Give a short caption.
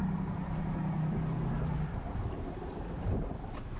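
Wind buffeting the microphone over water sloshing around a small boat.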